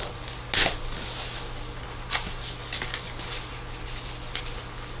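Photocards and album inserts handled and sorted by hand: one sharp snap about half a second in, then soft rustling and a few light clicks of cards.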